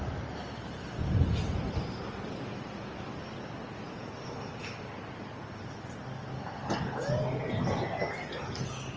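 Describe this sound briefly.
DJI Phantom 4 quadcopter's four motors spinning up and the drone lifting off.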